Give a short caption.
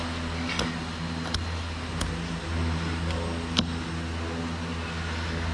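A workshop machine running with a steady low hum, with scattered sharp clicks and taps of handling over it.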